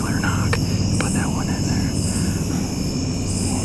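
A man whispering quietly close to the microphone, with two soft clicks about a second in.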